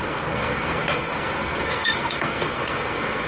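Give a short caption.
Chopsticks and a spoon clicking against a stainless pan and dishes: a handful of short, irregular clicks, one ringing briefly, over a steady hiss.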